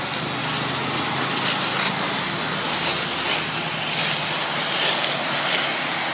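Steady outdoor background noise with a faint low hum, like a distant motor, and scattered light crackles.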